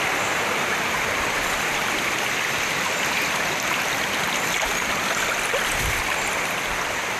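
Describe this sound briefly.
A shallow, rocky river flowing over stones: a steady rush of water, with a few sharp clicks here and there.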